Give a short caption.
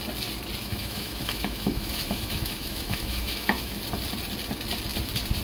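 Fried rice sizzling in a nonstick frying pan while a wooden spatula stirs and scrapes through it, with frequent small irregular clicks of the spatula against the pan over a steady frying hiss.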